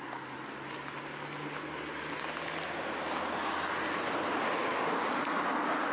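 A vehicle passing by: a rushing noise that swells to its loudest about four and a half seconds in and then fades.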